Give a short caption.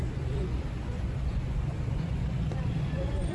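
City street ambience: a steady low rumble of road traffic, with faint voices of passers-by now and then.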